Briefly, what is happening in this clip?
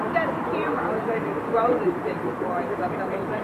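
Indistinct chatter of several people talking at once, with no clear words standing out.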